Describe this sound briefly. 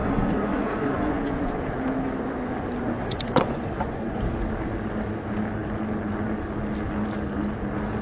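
Nakto F6 electric fat bike's motor whining steadily under load while climbing a hill, over a constant rush of wind and tyre noise.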